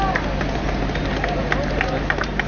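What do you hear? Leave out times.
Outdoor football-pitch ambience.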